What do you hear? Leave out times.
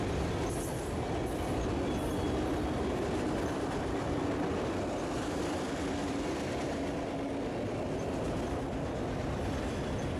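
Freight train of bi-level autorack cars rolling past close by: a steady rumble and clatter of steel wheels over the rail joints, with now and then a brief high wheel squeal.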